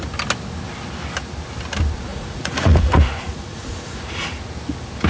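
Plastic clicks and knocks of a car's rear centre armrest and trunk pass-through cover being handled and shut: a few light clicks near the start, two sharp knocks about three seconds in, and a louder thump near the end.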